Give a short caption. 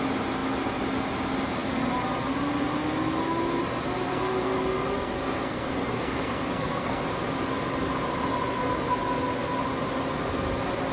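Amera Seiki TC-2L CNC lathe running under program with its spindle turning.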